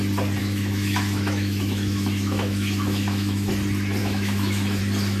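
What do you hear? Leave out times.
Front-loading washing machine draining with its drum turning: the drain pump hums steadily under sloshing and splashing water.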